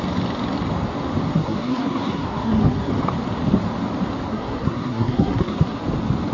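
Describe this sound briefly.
Wind buffeting the microphone over the rush of breaking surf, an uneven rumbling noise with small gusts throughout.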